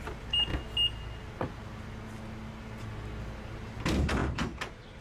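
A few sharp clicks and two short high beeps, then a quick run of loud knocks and rattles about four seconds in.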